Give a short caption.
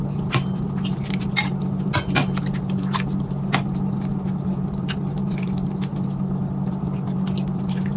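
Metal ladle stirring and scooping soup in a stainless-steel pan.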